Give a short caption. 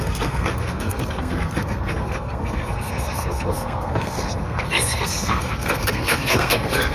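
A Belgian Malinois and a French bulldog playing: scattered short dog sounds over a steady low rumble.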